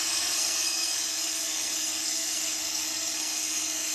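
Cordless drill running at a steady high speed, spinning a stepper motor's shaft to drive it as a generator, a steady whine of motor and gearing. The stepper is charging a capacitor through rectifiers.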